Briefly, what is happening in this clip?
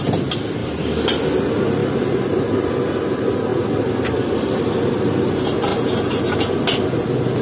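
Metal spatula scraping and clanking against a steel wok as fried rice is stirred and tossed, with frying sizzle over the steady rush of the gas burner beneath.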